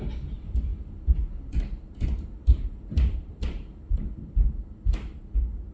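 Heavy footsteps stomping and running on the floor above, heard through the ceiling as a quick series of low thuds, about two a second, some with a sharper knock.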